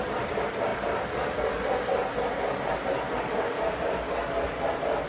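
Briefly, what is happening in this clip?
Model steam train running past on its track: a steady mechanical hum and rattle from the locomotive's motor and the cars rolling over the rails.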